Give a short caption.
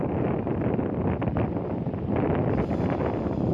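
Wind buffeting a phone's microphone: a steady rushing noise that swells and dips in gusts.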